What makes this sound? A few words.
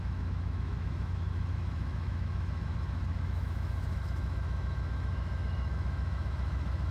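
diesel locomotive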